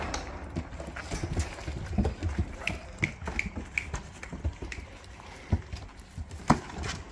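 Puppies' paws running and scrambling over wooden boards, a quick irregular patter of knocks, with one sharper knock about six and a half seconds in.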